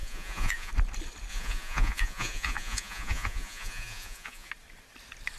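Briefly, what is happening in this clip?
Water sloshing and splashing around a sea kayak on choppy water, with wind buffeting the microphone and a few sharp ticks of water hitting the camera.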